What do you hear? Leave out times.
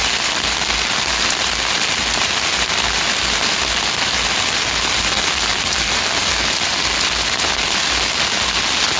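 Steady rain falling, an even hiss.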